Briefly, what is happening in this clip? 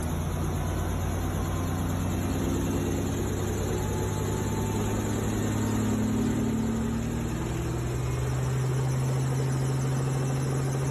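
Helicopter engine and rotor running on the ground, heard from inside the cabin.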